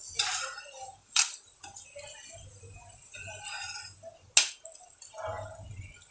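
Metal spatula clicking and scraping against a nonstick tawa while a puda is slid and flipped on it, with two sharp clicks, one about a second in and one about four and a half seconds in.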